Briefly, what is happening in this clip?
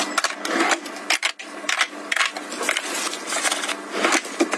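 Scattered clicks and knocks of drawer dividers being fitted and handled in a kitchen drawer.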